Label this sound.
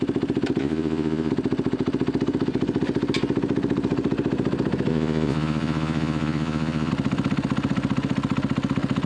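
motorcycle engine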